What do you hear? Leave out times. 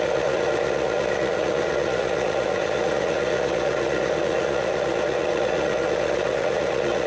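A fishing boat's engine and deck machinery run steadily, a loud unbroken drone of several level tones.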